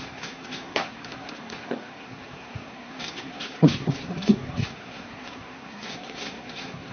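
Soft scraping and small clicks of a spoon and fingers scooping the flesh out of a cooked potato, with a few dull knocks about three and a half to four and a half seconds in.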